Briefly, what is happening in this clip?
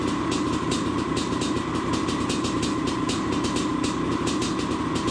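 Maico 700's big single-cylinder two-stroke engine idling steadily, running on its freshly repaired exhaust.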